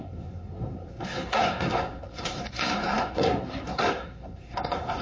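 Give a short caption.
Clanking and knocking of hard parts and tools being handled.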